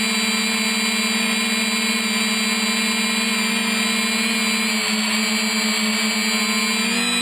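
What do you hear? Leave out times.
3DR Iris+ quadcopter's four electric motors and propellers buzzing steadily in flight, heard up close from the camera on board.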